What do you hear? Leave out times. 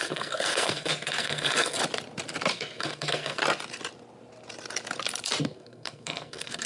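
Thin clear plastic blister packaging crinkling and crackling in spells as hands work a small action figure out of it.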